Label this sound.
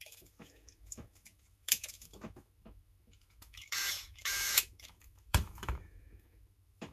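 electric screwdriver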